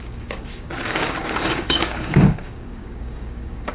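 Small objects being handled with a rustle and a brief clink, then one sharp knock about two and a half seconds in.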